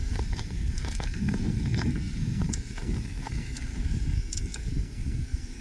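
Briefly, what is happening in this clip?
YT Capra full-suspension mountain bike rolling downhill over dirt and loose rock: a steady low rumble of wind and tyres on the microphone, with scattered clicks and rattles as the bike runs over stones.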